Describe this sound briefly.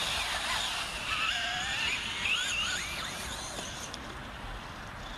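Traxxas Slash 4x2 RC short-course truck's motor whining, its pitch rising and falling over and over as the throttle is worked, over the crunch of tyres on dirt.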